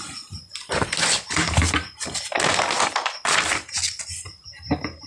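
Paper rustling in several short bursts as notebook pages are handled and turned.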